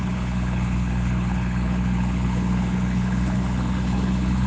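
Diesel tractor engine running steadily at an even, unchanging pitch.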